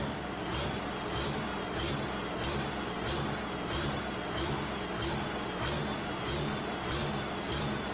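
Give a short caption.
Pulling tractor's engine running at a fast idle on a test run.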